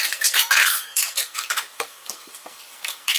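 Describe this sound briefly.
Plates, bowls and cutlery clinking and knocking as they are washed and stacked into a plastic dish drying rack, a long run of quick sharp clinks.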